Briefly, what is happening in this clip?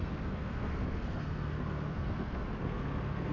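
Engine of a small motorbike running steadily while it is ridden, its note shifting up and down a little with the throttle, over wind and road noise on the microphone.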